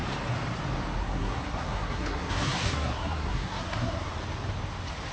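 City street traffic: vehicles running and passing in a steady rumble, with a brief hiss about two and a half seconds in.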